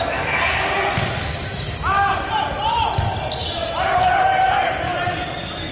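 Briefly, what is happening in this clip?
Indoor volleyball rally in a large echoing gym: the ball struck with sharp smacks on serves, sets and hits, sneakers squeaking on the hardwood court, and players and spectators shouting and calling throughout.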